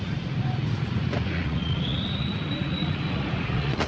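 Steady background rumble and hiss, with a faint high whine that starts a little under two seconds in, rises slightly and fades near the end.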